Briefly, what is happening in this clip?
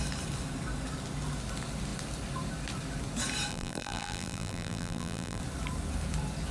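A spatula stirring and scraping dry-fried vegetables.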